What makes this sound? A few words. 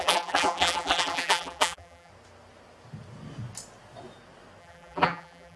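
applause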